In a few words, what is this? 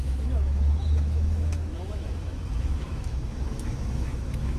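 traffic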